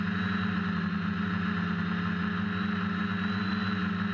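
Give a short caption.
DJI F450 quadcopter's motors and propellers buzzing loudly and steadily, picked up by the GoPro on board. The pitch wavers and dips briefly a few times.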